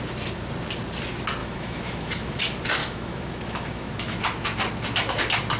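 Wrapping paper crinkling and crackling in quick clicks, scattered at first and growing denser and louder about four seconds in, over a low steady hum.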